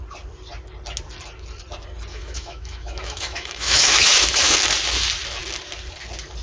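Clear plastic zip bags of diamond painting drills crinkling as they are handled: faint scattered ticks and rustles, then a louder rustle of about a second some four seconds in.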